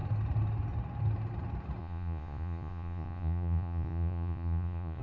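A boat engine running steadily: a low rumble with a faint steady whine above it.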